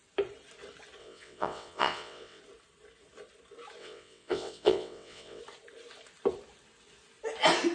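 A utensil stirring sauce in a cooking pan, knocking and scraping against the metal about seven times, the loudest clank about five seconds in.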